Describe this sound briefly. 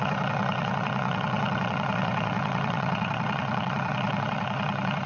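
A steady engine running sound in two long stretches.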